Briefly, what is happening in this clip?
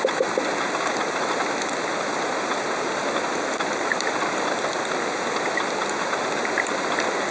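Underwater coral reef ambience: a steady hiss sprinkled with sharp clicks and snaps.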